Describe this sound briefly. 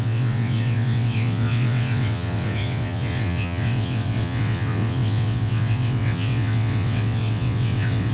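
Reef aquarium water trickling and dripping steadily, with many small drips, over a low, steady pump hum.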